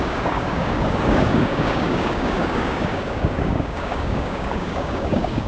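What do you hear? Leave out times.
Water rushing and splashing under a ride tube sliding down a Master Blaster water slide, with wind buffeting the microphone.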